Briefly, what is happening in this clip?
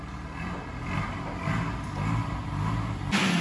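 Tofaş car engine running and revving through its aftermarket 'pırpır' exhaust, its pitch rising and falling.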